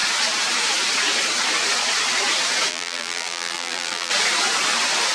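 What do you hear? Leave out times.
Steady, even rushing hiss, like running water, with no distinct calls or knocks in it.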